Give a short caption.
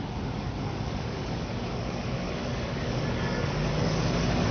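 Street traffic noise.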